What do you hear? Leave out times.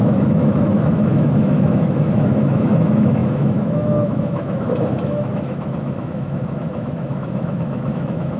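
JR West 221 series electric multiple unit with field-added excitation control running between stations: a steady rumble of wheels on rail and running gear with a faint motor hum.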